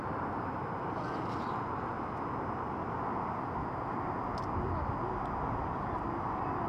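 Steady, even hiss of distant road traffic carried up to a hilltop, with a few faint ticks.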